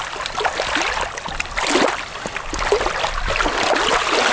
lakewise, lakeside, lake sound - a few days in complete silence walking around. The track takes 7 minutes and takes you from watersounds to the silence of the forests. (Recorded with Zoom4HN).